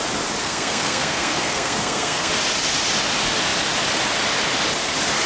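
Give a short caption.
Waterfall pouring over a sandstone alcove rim and splashing close by, a steady loud rush of water.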